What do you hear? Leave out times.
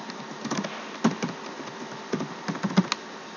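Typing on a computer keyboard: a dozen or so irregular, scattered keystrokes as a username and password are entered.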